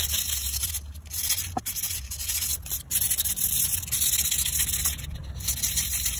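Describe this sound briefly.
Brass screwdriver shafts being hand-sanded and rubbed with a cloth.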